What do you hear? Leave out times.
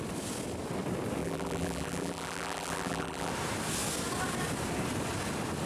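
Wind buffeting the microphone over a steady rush of sea water, on the deck of a moving ferry.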